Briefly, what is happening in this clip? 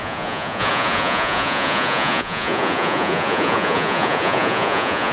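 Fast-flowing river rushing over rocks: a loud, steady wash of water.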